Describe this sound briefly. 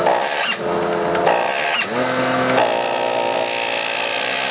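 Pneumatic impact wrench on a truck's rear-wheel lug nuts.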